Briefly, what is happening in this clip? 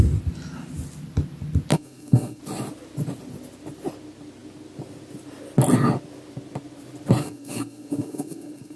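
Close-up handling sounds of hand embroidery: embroidery thread drawn through linen in a hoop and the needle working French knots, heard as scattered sharp ticks and knocks with soft scratchy rustles.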